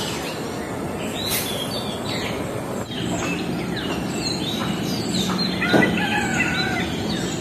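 Several birds chirping and calling in short, overlapping notes over a steady low background noise, with a slightly louder sound about five and a half seconds in.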